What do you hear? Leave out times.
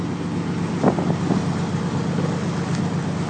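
Motor yacht's engines running steadily underway: a low, even drone, with wind on the microphone.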